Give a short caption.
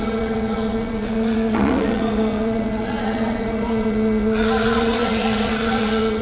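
Steady electric hum of wagon tippler drive machinery, with two strong steady tones and fainter higher ones. Brief rushes of noise come in now and then over it.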